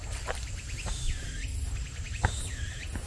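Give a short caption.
Footsteps on a forest trail.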